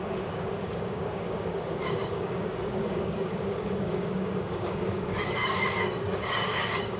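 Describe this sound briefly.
Vintage passenger cars rolling slowly along curved track, with a steady rumble of wheels on rail.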